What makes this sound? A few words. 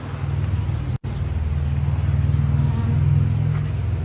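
hum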